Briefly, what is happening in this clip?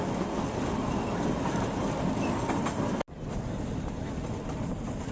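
Open passenger car of a 600 mm narrow-gauge forest railway rolling along: a steady, loud rumble and rattle of wheels on the rails.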